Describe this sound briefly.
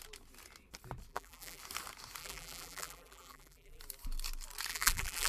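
Baseball-card pack wrappers being torn open and crinkled by hand, in repeated crackling bursts. A few dull knocks against the table.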